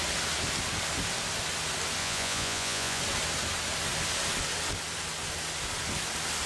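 Steady rush of wind on the microphone and moving water, with a low, even hum underneath, as heard from a boat under way.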